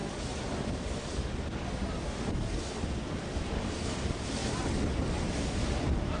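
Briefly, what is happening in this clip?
Wind buffeting the microphone in gusts over a steady low rush of water, heard from the deck of a moving ship.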